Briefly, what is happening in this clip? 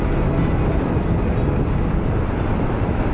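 Steady rush of wind and road noise over the microphone of a motorcycle cruising at road speed, with the engine's drone underneath.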